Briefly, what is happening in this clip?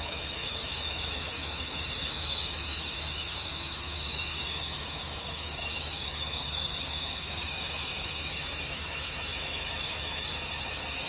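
Steady, loud industrial hissing with a low hum underneath, the continuous noise of a gas processing plant's equipment and pipework.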